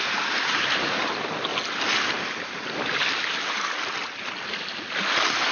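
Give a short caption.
Wind-driven waves splashing and lapping, with a steady rush of wind.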